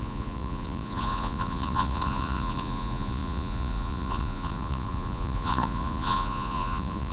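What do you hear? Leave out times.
Wind rushing past a camera carried aloft by a Parkzone Radian Pro electric model glider in flight, with a faint steady high whine and a few short ticks, the loudest late on.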